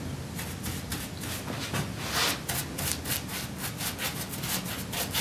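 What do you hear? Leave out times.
A paintbrush's bristles stroking paint along the wood of a chair's arm rail.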